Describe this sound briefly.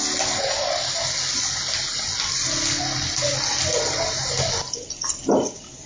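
Oil sizzling steadily around skewers of chicken and vegetables frying in a pan.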